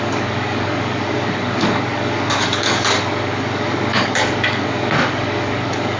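Metal cutlery clinking and rattling in a kitchen drawer as a spoon is taken out, in a few short bursts, then one sharp knock a little over four and a half seconds in, the loudest sound, over a steady low hum.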